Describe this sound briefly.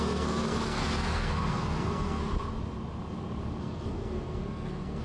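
Street traffic: vehicle engines running close by with a steady hum, and several vehicles passing.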